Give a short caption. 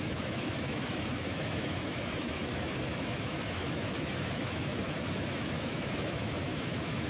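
Waterfall: a steady rush of falling water.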